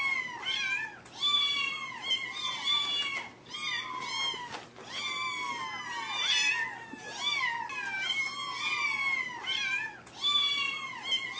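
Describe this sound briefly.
Several kittens mewing at once: high, overlapping calls that fall in pitch, coming in quick succession.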